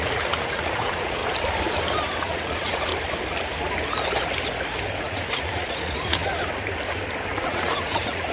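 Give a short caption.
River water running with a steady rush, and a low hum underneath that shifts up and down in pitch now and then.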